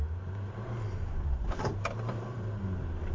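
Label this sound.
car engine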